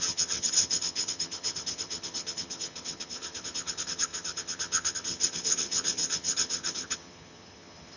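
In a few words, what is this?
marker pen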